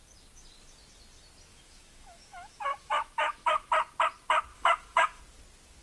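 Wild turkey calling: two softer rising notes, then a run of about nine loud, sharp calls at roughly three to four a second, stopping a little after five seconds in. Faint songbird chirps sound earlier.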